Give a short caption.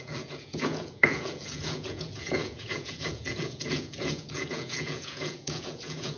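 Stone pestle grinding garlic, turmeric, coriander and salt into a paste on a flat stone mortar (cobek).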